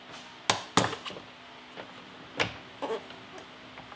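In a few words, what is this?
power ratchet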